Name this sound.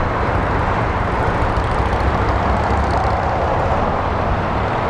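engine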